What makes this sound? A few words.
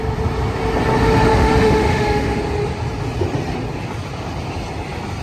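freight train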